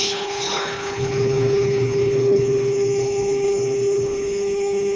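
CNC router spindle whining at one steady pitch while its end mill cuts aluminum-plastic composite panel, the cutting hiss strongest in the first second. A lower hum joins about a second in and fades out near four seconds.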